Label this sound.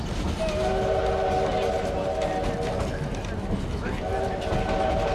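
steam whistle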